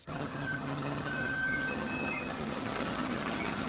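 Wheel loader's diesel engine running steadily under load as it works its bucket, with a few brief high squeaks over the engine.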